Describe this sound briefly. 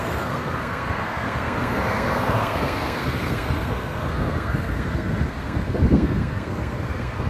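Strong typhoon wind blowing in gusts that swell and ease several times, over the low rumble of a yellow JR West 115-series electric train creeping away slowly along the line.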